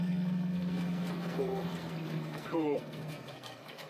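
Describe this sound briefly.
200-horsepower Mercury outboard motor on a small speed boat running.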